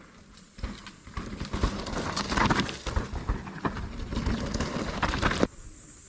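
Mountain bike riding down a rough, rutted dirt trail: tyres crunching over dirt and rocks with the bike rattling over the bumps. It starts about a second in and cuts off abruptly near the end.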